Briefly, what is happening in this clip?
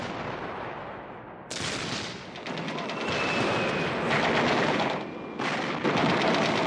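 Automatic gunfire in rapid, dense bursts.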